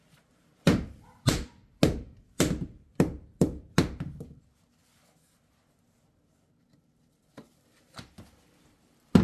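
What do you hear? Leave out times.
White rubber mallet tapping a new wooden floor plank down into fresh adhesive to seat it.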